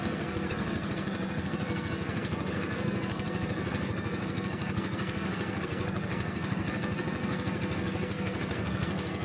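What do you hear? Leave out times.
A boat's engine running steadily at an even speed, heard from on board, with a constant low hum.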